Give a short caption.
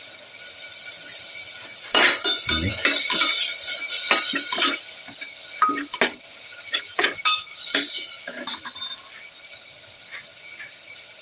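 A perforated metal spatula stirring and scraping against a metal pot, mixing spices into a frying tomato-onion masala.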